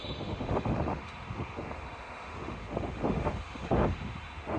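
Wind buffeting a phone microphone in a city street, a low uneven rumble, with faint traffic noise under it.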